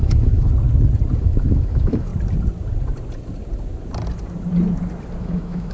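Wind rumbling on the microphone of a fishing kayak on choppy water, with water against the hull; the rumble eases about one and a half seconds in.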